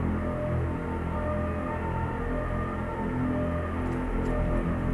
Chemin vert - PIPE SOUNDSCAPE
soundscape heard through a long plastic pipe on a construction site. No FX just a bit of noise filtering.